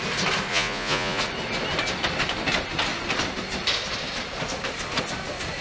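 Steam locomotive rolling slowly along the track, its wheels giving irregular sharp clicks and knocks over a steady hiss, fading a little as it moves away.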